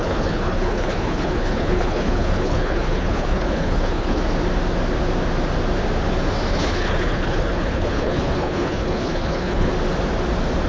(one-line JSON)
{"title": "Brno, ÚAN Zvonařka, Brno-Brno-střed, Česko - Central station atmoshere", "date": "2022-05-14 13:21:00", "description": "Zoom H6 + 2 Earsight mics.\nBus central station and there... a beautiful atmosphere is created under the large roof. Taken at a quiet time with little traffic.", "latitude": "49.19", "longitude": "16.62", "altitude": "205", "timezone": "Europe/Prague"}